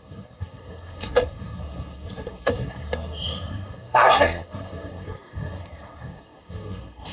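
Workbench handling noise as a volume potentiometer is worked on an amplifier circuit board: a few sharp clicks and knocks, one louder short rushing noise about four seconds in, and a brief hiss near the end, over a steady low hum.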